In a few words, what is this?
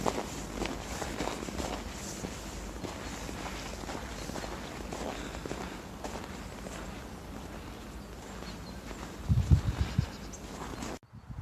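footsteps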